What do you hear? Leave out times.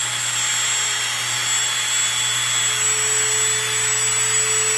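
Bandsaw-mill blade sharpener (Norwood Standard Sharpener) running with a steady, faint whine whose pitch creeps slightly higher, with a low hum beneath, while it grinds the backs and gullets of the blade's teeth.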